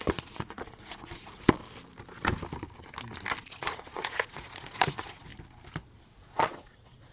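Plastic shrink wrap crinkling and tearing as a sealed trading-card hobby box is unwrapped and opened, with faint, irregular crackles and light taps of cardboard and card packs being handled.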